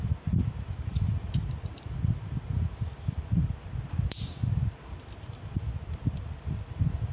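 Fingers handling a small white plastic brake-light switch part close to the microphone, giving irregular low rubbing and bumping, with one sharp plastic click about halfway through.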